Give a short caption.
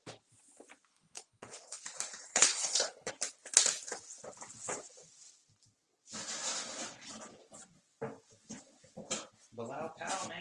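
Plastic shrink-wrap on trading-card boxes crinkling and crackling as the boxes are handled and unwrapped, a quick run of short rustles and cracks with cardboard shifting.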